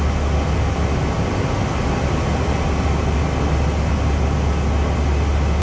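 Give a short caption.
Steady in-flight noise inside an Airbus A320 cockpit: constant airflow and engine noise with a deep, even hum underneath.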